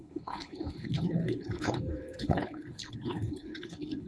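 Close-up wet eating sounds: chewing with many small, sharp mouth clicks, and fingers working curry-soaked rice on a plate.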